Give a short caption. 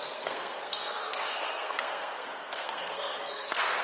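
Badminton rackets striking shuttlecocks in quick, irregular succession, mixed with short high squeaks of court shoes on the floor. The hits echo in a large sports hall.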